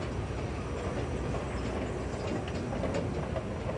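Escalator running under a rider: a steady mechanical rumble with a few faint clicks.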